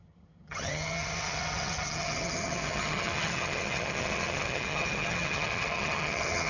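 Makita handheld band sander (narrow belt file) switched on about half a second in, spinning up quickly and then running steadily with a high motor whine as its belt sands a fiberglass corner.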